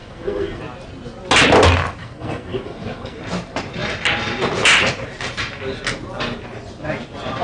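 Pool shot: a loud crack of the cue and balls about one and a half seconds in, then more sharp clacks of pool balls, with a loud one about four and a half seconds in.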